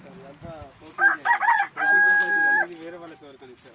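A rooster crowing: a few short broken notes starting about a second in, then one long held note that cuts off near the three-second mark. Voices talk quietly around it.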